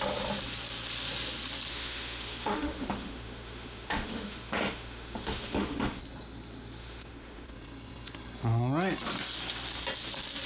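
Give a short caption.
Breaded chicken breast sizzling in butter and olive oil in a skillet.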